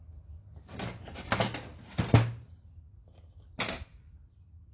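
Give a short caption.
Metal hand tools knocking and scraping against a submersible pump's metal cover while the power cord is being taken off.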